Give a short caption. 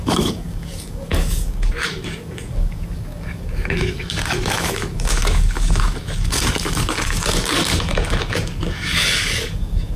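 Hands squeezing and pulling apart a soft squishy toy and a lump of pink clay, giving crackling, tearing sounds in four irregular bursts with short quiet gaps between.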